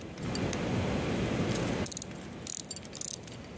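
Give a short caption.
Hand-held tubing cutter being turned around a copper refrigerant line, its cutting wheel giving short, high metallic scrapes and clicks with each turn.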